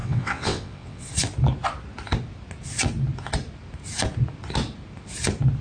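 Pokémon trading cards being flipped through by hand, each card slid off the stack with a faint, short papery swish, about ten times at an even pace of a little under two a second.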